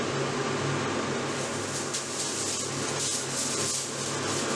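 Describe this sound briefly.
Steady hum of a fan.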